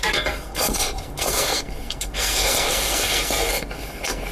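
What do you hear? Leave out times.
Close-miked chewing of a big mouthful of okonomiyaki: soft wet mouth noise broken by a few sharp smacking clicks.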